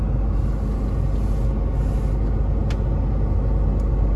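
Steady low rumble inside the cabin of a parked, running 2016 BMW X5, with two short sharp clicks about three and four seconds in from the iDrive controller as the menu is worked.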